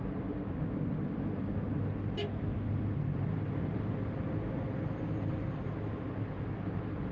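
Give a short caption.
Steady road and engine noise of a vehicle driving along a highway.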